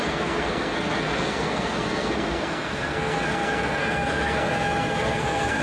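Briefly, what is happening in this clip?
Airbus A340-600's Rolls-Royce Trent 500 jet engines running steadily on the ground, a continuous rumble and hiss.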